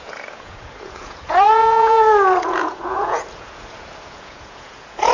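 Juvenile northern elephant seal calling: one long, clear call that rises and then falls in pitch, lasting about a second. A short, rougher call follows right after it, and another rough call comes near the end.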